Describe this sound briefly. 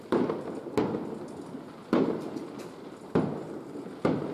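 Fireworks display.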